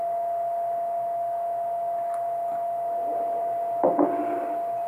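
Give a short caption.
Objects being handled and set down on a desk over a faint steady hum.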